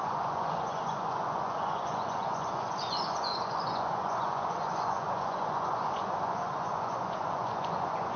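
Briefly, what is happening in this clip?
Birds chirping now and then over a steady rushing noise.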